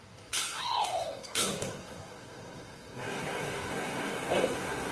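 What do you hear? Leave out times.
A gas burner's igniter clicking a few times.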